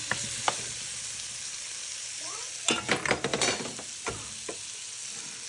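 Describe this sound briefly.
Bacon sizzling in a hammered steel wok, a steady hiss of frying fat.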